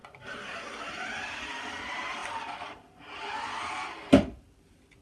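Toy remote-control car's small electric motor and gears whirring in two runs of a few seconds, the whine rising in pitch during the first, followed by a single loud knock about four seconds in.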